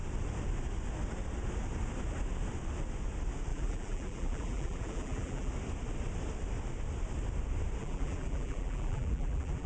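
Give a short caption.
Floodwater rushing out of the open spillway gates of Gavins Point Dam on the Missouri River: a loud, steady roar of churning water.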